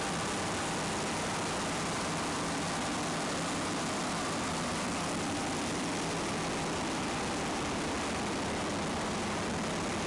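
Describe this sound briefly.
Cummins diesel generator engine running steadily, loud and close to the microphone.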